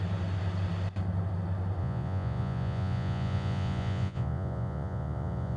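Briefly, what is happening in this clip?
Sumo Crown rice combine harvester running steadily under load, its engine hum and threshing machinery constant.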